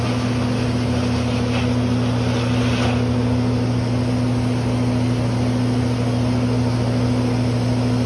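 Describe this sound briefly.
Wood chipper's engine running steadily with a low, even drone.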